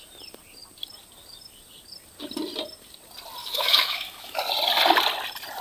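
Water splashing as a person wades waist-deep in a shallow muddy pond and sweeps the surface by hand. It starts about four seconds in, as a series of splashes roughly once a second.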